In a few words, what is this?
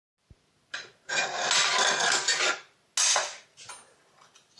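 burner tray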